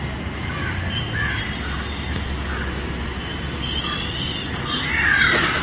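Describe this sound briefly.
Crows cawing, several calls in a row.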